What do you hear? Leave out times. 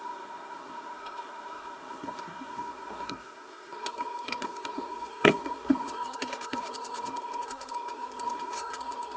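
Scattered knocks, clicks and scrapes of hand tile-setting: a small trowel spreading and scraping thinset mortar over Schluter Ditra membrane, and tools and tiles being handled. A steady hum runs underneath.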